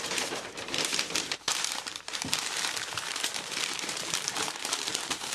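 Stiff butcher paper crinkling and rustling as it is folded by hand into a parcel, a continuous run of fine crackles.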